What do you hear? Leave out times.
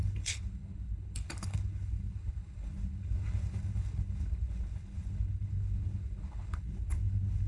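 Hands handling and folding ribbon into a bow: a run of short rustles and crinkles, with scattered sharp clicks.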